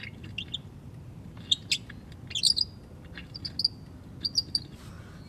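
Birds chirping: a scatter of short, high chirps and quick trills, busiest around the middle, over a low steady rumble.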